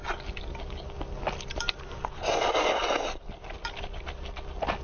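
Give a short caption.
Noodles slurped from a bowl of soup, with chewing and small mouth clicks between the slurps; about seven loud slurps spread through the stretch. A steady low hum lies underneath.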